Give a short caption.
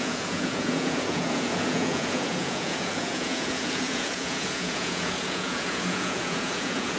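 Märklin HO model trains running around the layout: a steady mechanical whir of their small electric motors and wheels on the metal track.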